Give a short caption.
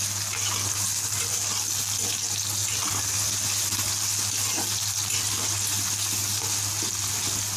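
Sliced onions sizzling in hot oil in a coated kadai, stirred with a metal spatula that gives scattered scrapes and taps against the pan. A faint steady low hum lies underneath.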